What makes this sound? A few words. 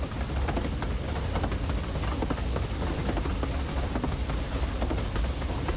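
steam train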